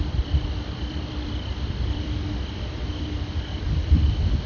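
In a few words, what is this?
cricket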